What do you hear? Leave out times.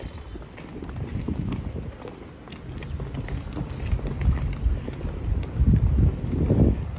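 Several people in hard-soled dress shoes walking past on a tarmac road, their steps clicking irregularly.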